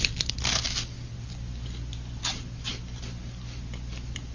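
Biting into and chewing a dry, crumbly Pokémon chocolate wafer: a cluster of crisp crunches in the first second, then a few fainter crunches.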